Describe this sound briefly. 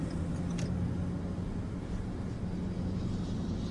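Cabin sound of a car driving.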